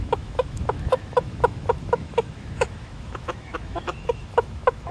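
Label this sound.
chicken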